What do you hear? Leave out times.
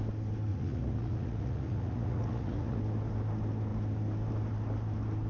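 Small metal motorboat under way, its motor running with a steady, unchanging drone. Water rushes along the hull and wind buffets the microphone throughout.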